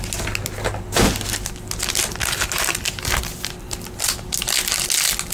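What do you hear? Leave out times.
Trading-card pack wrappers being torn open and crinkled by hand as the cards are pulled out and handled, in repeated irregular bursts of crackling.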